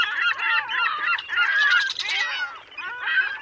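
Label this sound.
bird flock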